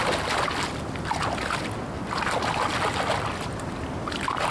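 Shallow water splashing and sloshing in several short bursts, with a sharp plop about a second in and another near the end.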